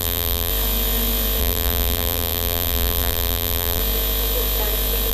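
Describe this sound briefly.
Steady electrical mains hum.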